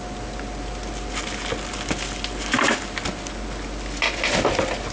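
A cat pawing and scratching in a litter box lined with a plastic bag: short crinkling, scraping bursts, loudest a little under three seconds in and again in a cluster just past four seconds.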